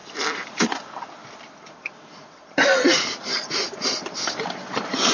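Close-up eating sounds with paper wrappers rustling. About two and a half seconds in comes a sudden short laugh, followed by a run of breathy bursts.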